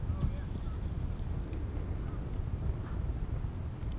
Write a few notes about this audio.
Fire near the campground. Lone Pine, CA, just under Mt. Whitney.